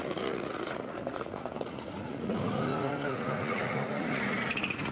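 Autocross race cars' engines revving hard as two cars come into a dirt corner, getting louder about halfway through, with the pitch rising and dropping as the drivers work the throttle through the slide.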